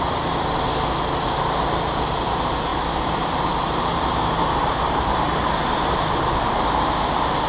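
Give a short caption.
Steady, even hum of distant city road traffic, with no distinct events.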